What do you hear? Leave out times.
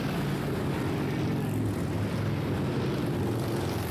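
A stream of motorcycles riding past one after another, their engines overlapping in a continuous drone, with pitch sliding up and down as individual bikes come by.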